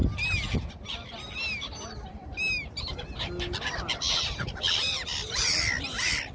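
A flock of black-headed gulls calling, repeated short cries that rise and fall in pitch, more crowded in the second half. Two low thumps sound about half a second and half a second in.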